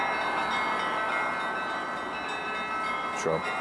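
Church bells ringing, heard as many overlapping steady tones, over a low hum of street traffic.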